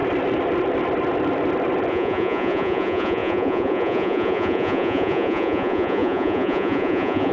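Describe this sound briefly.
Diesel locomotive engine running steadily and loud at close range.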